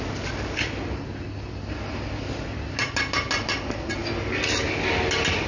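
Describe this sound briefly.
Fired clay bricks clinking and knocking against one another as they are lifted off a stack, in single clinks.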